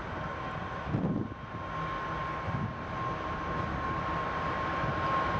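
2TE116 twin-section diesel locomotive approaching with a train, its 16-cylinder diesel engines running with a steady high whine over a low rumble, growing louder as it nears.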